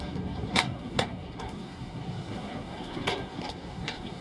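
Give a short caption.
Wood fire crackling inside a Winnerwell Woodlander wood stove.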